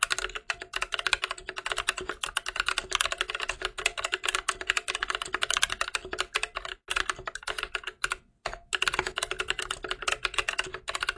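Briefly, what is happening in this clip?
Continuous touch-typing on an aluminium NK65 mechanical keyboard fitted with stock, unlubed NovelKeys Cream linear switches and GMK keycaps.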